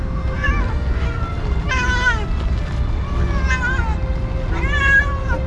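Cats meowing: about five separate meows, each rising and then falling in pitch, the loudest about two seconds in, over a steady low rumble.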